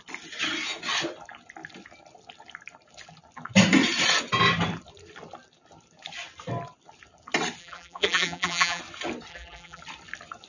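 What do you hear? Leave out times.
Prawn curry being stirred in a metal kadai.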